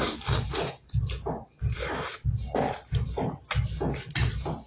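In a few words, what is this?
eating noodles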